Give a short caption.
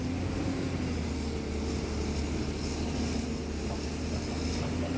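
Caterpillar 320C L excavator's diesel engine running steadily under load, with the bucket teeth scraping and knocking against a rock-and-earth cut face many times and loosened stone clattering down.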